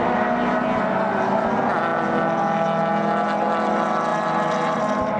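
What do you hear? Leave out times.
Several race cars' engines running hard and overlapping, their pitch rising and falling as the cars come off and back onto the throttle while passing one after another.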